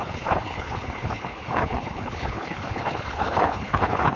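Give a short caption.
Motorcycle running on the move, with road noise and wind on the microphone.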